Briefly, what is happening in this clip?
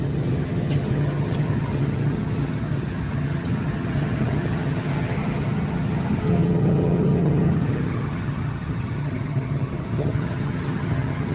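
Steady low hum of road traffic.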